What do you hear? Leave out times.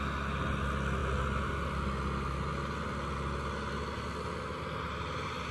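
Kubota M6040SU tractor's diesel engine running steadily under load while it drives a rear rotary tiller through wet soil. It fades slowly as the tractor moves away.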